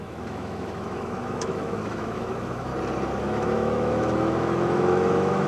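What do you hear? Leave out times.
Car engine pulling steadily as the car accelerates to about 35 mph, its note climbing slowly, with wind and road noise growing louder alongside. Heard through a camcorder's built-in mic inside a home-made wind box mounted on the outside of the car.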